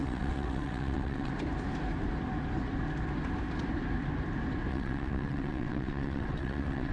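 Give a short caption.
Steady, loud wind rush and road noise from a road bike ridden at race speed, its tyres humming on the pavement, picked up by a camera riding along with the bike.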